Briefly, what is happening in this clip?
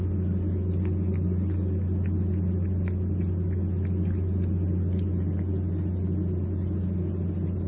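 Steady, unchanging low engine drone, like a motor running at idle.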